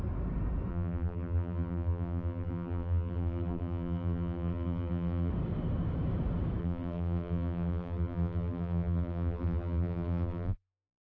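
A hypercar accelerating hard at high speed, recorded onboard: heavy, steady road and wind roar with a faint high whine slowly rising. It cuts off suddenly near the end.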